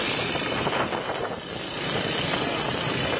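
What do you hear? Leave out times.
Motor vehicle engines running, a steady noisy drone.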